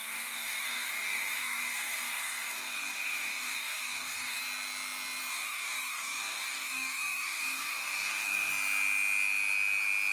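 TASP MMD002 130 W rotary multi-tool running at a steady speed with a high whine, cutting off abruptly near the end.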